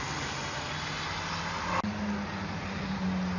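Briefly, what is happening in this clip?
Ferrari sports-car engines passing at low speed.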